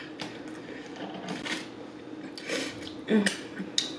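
A person eating fried chicken close to the microphone: quiet chewing with scattered wet mouth clicks, then a few louder lip smacks and finger-licking sounds in the last second or so.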